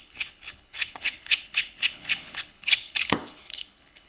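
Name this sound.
spoke nipple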